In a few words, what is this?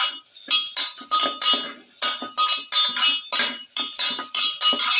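spatula stirring pan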